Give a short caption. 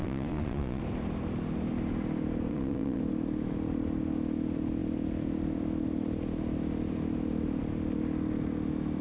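Yamaha WR250R's 250 cc single-cylinder four-stroke engine running steadily while riding.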